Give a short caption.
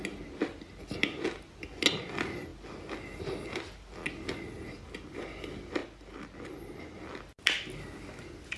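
Close-up crunching and chewing as a person bites into dry chunks of crumbly white earth.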